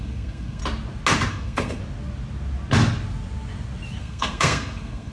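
Three sharp thumps about a second and a half apart, each with a faint click just before it, as hands thrust down on a patient's lower back on a padded treatment table during spinal manipulation; the middle one is the loudest.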